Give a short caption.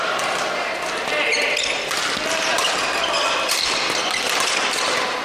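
Badminton hall ambience: frequent sharp clicks of rackets hitting shuttlecocks from several courts, short squeaks of court shoes, and voices, all echoing in the large hall.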